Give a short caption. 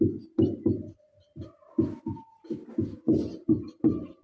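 Marker writing on a whiteboard: a quick run of short strokes and taps as the words are written out.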